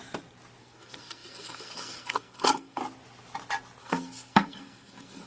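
The metal cabinet of a vintage vacuum-tube signal generator being handled and turned around: scattered clicks and rubbing, with two sharper knocks about two and a half and four and a half seconds in.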